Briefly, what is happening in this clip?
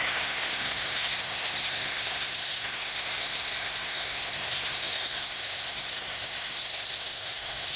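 Angle grinder with a sanding disc sanding a wooden vase as it spins on a wood lathe: a steady abrasive hiss, broken a few times by short dips where the disc comes off the wood.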